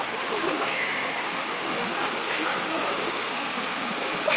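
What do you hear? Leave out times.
Insects droning steadily in a high, even tone over a quiet outdoor background.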